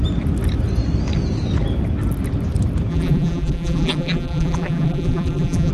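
Eating sounds: scattered small clicks of wooden chopsticks against a clear plastic takeaway tray as food is picked up, over a steady low rumble.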